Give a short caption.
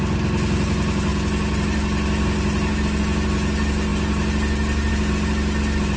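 Small engine-driven portable generator running steadily.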